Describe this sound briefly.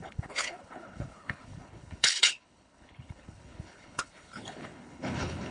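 Metal serving skimmer and spoons clinking and scraping against ceramic plates and a metal platter as rice is served, with chickens clucking now and then.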